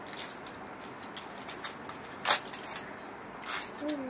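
Chocolate bar wrapper being opened by hand: soft, scattered crinkling and ticking of the wrapping, with one louder crackle about two and a half seconds in.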